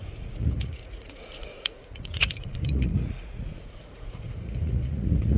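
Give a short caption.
Gusty wind rumbling on a GoPro's microphone.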